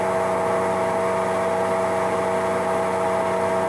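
A steady, even hum made of several held tones, unchanging throughout.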